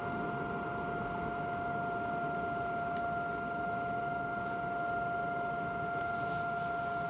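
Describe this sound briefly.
Forge air blower fan running on low, a steady whine over an even rush of air feeding the coal fire.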